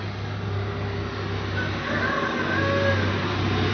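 Steady low hum under an even background hiss, with a few faint brief tones a little past the middle.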